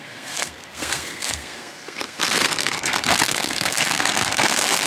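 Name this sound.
plastic bag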